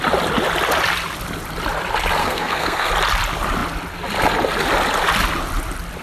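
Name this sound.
water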